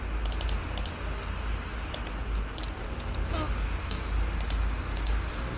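A few scattered, light clicks of a computer mouse and keyboard keys, over a low steady hum.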